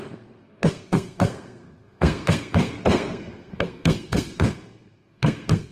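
Claw hammer driving tacks into new wooden planking on a wood-and-canvas canoe hull: sharp taps in quick runs of three to five, with short pauses between runs.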